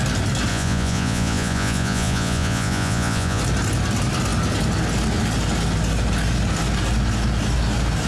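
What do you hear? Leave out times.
1967 Chevrolet Chevelle SS's V8 engine idling steadily, a low, even rumble that holds without revving.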